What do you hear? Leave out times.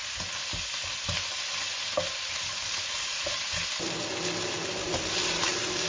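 Chicken pieces with onion and ginger sizzling as they sauté in a nonstick wok, while a spatula stirs and turns them with frequent light scrapes and taps against the pan.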